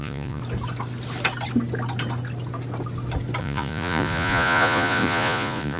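Seawater sloshing and trickling around the hull and dinghy, with a swell of splashing that rises about three and a half seconds in and fades two seconds later. Light clicks of rope and clips being handled, over a low steady hum.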